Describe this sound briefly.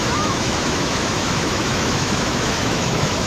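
Mountain stream rushing over rocks and small falls, a steady, loud, unbroken rush of water.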